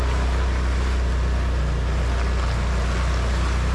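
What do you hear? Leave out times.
Side-by-side UTV engine running as the machine drives across rough farm ground.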